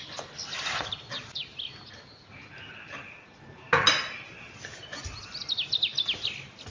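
Silicone spatula stirring flour and dough in a glass bowl, with one sharp knock against the glass about four seconds in. Quick runs of high, falling chirps, like birdsong, come near the start and again about five and a half seconds in.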